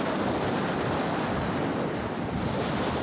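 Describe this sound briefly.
Choppy sea washing and breaking.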